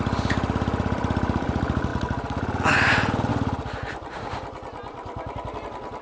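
Motorcycle engine running with a rapid, even pulse. It is loud for about four seconds, then drops to a softer note as the throttle eases, with a brief hiss about two and a half seconds in.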